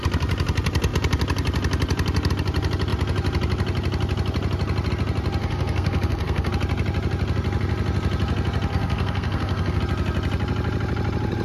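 Kubota ZT 155 single-cylinder diesel on a two-wheel walking tractor running steadily under load as it hauls a trailer up a wet sandy bank: a rapid, even chugging of single firing beats.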